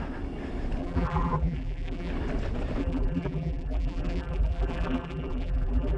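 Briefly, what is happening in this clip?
Mountain bike rolling fast down a dirt and gravel trail: a steady rumble of tyres on loose ground, with the bike rattling over bumps.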